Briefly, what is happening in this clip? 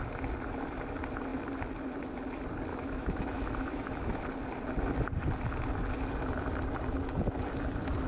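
Haibike electric mountain bike ridden over a trail: a steady motor hum over tyre rolling noise, with small knocks and rattles from bumps. Wind buffets the microphone.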